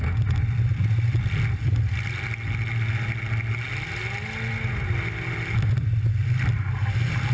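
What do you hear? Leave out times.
Demolition derby car's engine running loud through open exhaust pipes that come straight up through the hood, revving up and falling back over and over as the car drives.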